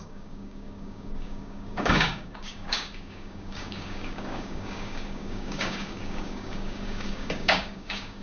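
A room door opening about two seconds in, with a latch click, followed by a few light clicks over a steady low hum.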